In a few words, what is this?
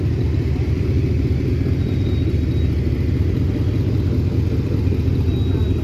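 car engine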